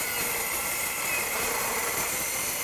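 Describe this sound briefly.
DeWalt DCS373 18V cordless metal-cutting circular saw with a 30-tooth carbide-tipped blade spinning free.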